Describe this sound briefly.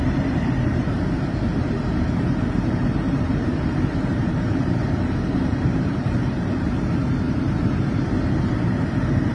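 Steady low rumble of outdoor street noise around a burning jeep, an even roar with no distinct bangs, and it does not change.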